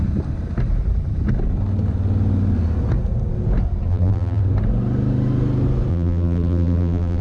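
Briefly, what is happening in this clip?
Quad bike (ATV) engine running under load while riding off-road, its pitch rising and falling with the throttle.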